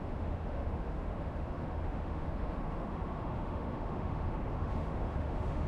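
Steady low rumble of urban rail and road traffic, with a faint steady whine coming in about halfway through.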